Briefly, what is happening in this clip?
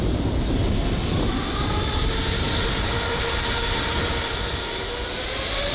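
Boeing 747 freighter's jet engines spooling up as thrust is added.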